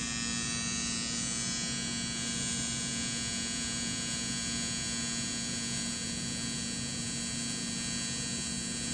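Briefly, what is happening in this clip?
AC TIG welding arc on 1/8 inch 6061 aluminum plate, run by foot pedal from a Titanium TIG 200 welder with no filler rod.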